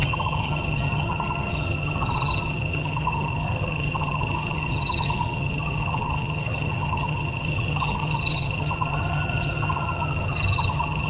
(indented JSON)
{
  "title": "中路坑桃米里, Puli Township - Sound of insects and birds",
  "date": "2016-05-06 07:08:00",
  "description": "Birds called, Sound of insects\nZoom H2n MS+XY",
  "latitude": "23.95",
  "longitude": "120.92",
  "altitude": "590",
  "timezone": "Asia/Taipei"
}